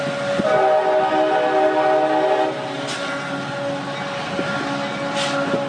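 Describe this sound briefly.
Diesel locomotive horn sounding two chords as a commuter train pulls out past the platform.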